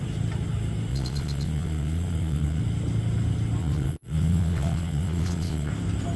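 A low, steady engine drone, most likely a boat's motor running on the river. It breaks off for an instant about four seconds in, then carries on slightly louder.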